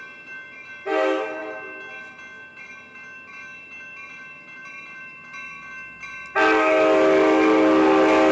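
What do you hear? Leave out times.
Amtrak train's multi-tone horn sounding for the crossing.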